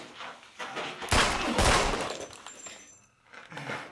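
Two loud gunshots about half a second apart, each with a long echoing tail, followed briefly by a faint high-pitched ring.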